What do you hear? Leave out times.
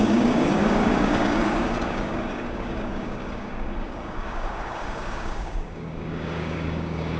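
Highway traffic: a run of cars and semi trucks going by one after another, each swelling and fading with a falling pitch as it passes.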